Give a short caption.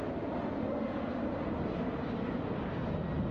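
Boeing 747-400's four Pratt & Whitney turbofan engines at takeoff thrust: loud, steady jet noise through the takeoff roll, liftoff and climb-out, growing slightly louder, with a thin high whine that slowly falls in pitch as the jet passes.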